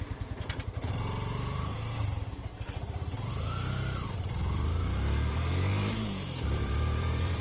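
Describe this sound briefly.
Yamaha FZ version 2.0's single-cylinder engine running under way, pitch rising as it is revved up through the gears several times.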